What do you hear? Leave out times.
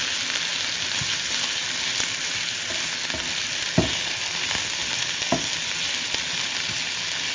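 Chicken pieces frying in oil in a pan.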